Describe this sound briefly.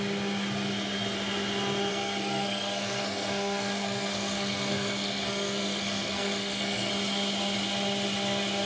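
Air-cooled 3.5 kW HQD spindle of a CNC router running steadily with a constant whine, its bit carving a relief into a board.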